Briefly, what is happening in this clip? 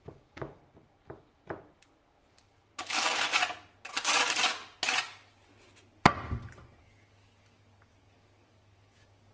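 Setting ceramic wall tiles: short scraping and rubbing strokes of tile against tile adhesive on the wall, in bursts.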